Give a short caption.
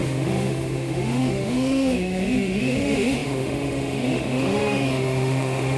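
Small nitro glow engine of an RC monster truck running and being revved over and over, its pitch rising and falling in quick sweeps over a steady drone.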